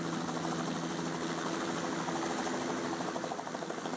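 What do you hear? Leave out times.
Hospital helicopter lifting off and flying low overhead.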